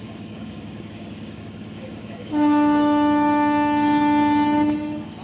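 A train horn sounds one loud, steady blast of about two and a half seconds, starting a little under two and a half seconds in and then fading, over a steady low hum.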